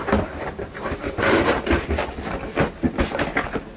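Cardboard graphics-card box being handled and its lid closed: scattered taps, scrapes and rustles, the loudest about one and a half seconds in.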